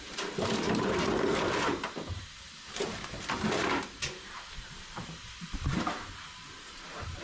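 Dishes and kitchenware clattering as they are handled and set down: a string of sharp knocks and clinks, with a busier rattling stretch about half a second in and one loud knock about three and a half seconds in.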